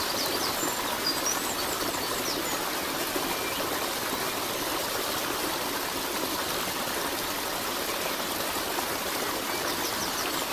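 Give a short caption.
Steady rushing of a stream of running water.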